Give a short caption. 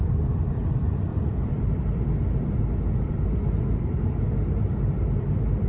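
Airbus A220-300 cabin noise in flight: the steady roar of the Pratt & Whitney PW1500G geared turbofans and the airflow over the fuselage, deep and even, heard from an economy window seat.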